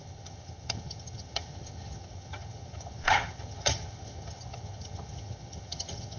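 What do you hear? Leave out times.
Logs burning in a fireplace, crackling with scattered sharp pops.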